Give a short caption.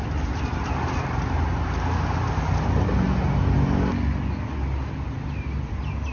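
Road traffic running steadily.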